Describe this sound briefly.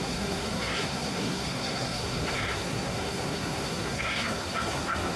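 Gould's wild turkeys gobbling, short rattling gobbles coming again and again through the stretch.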